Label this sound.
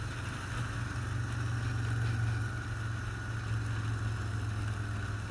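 motorcycle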